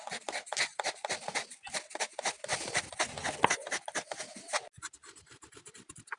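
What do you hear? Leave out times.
DOMS coloured pencil scratching on paper in rapid shading strokes.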